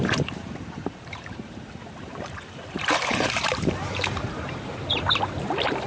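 Hands splashing and swishing in shallow muddy water, in irregular bursts from about two and a half seconds in.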